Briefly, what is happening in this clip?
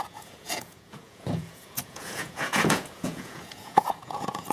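Handling noises: scattered light clicks and rubbing of the opened lithium-ion battery pack and its cells being moved about on a wooden workbench.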